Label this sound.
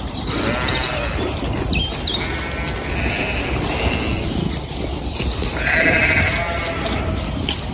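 sheep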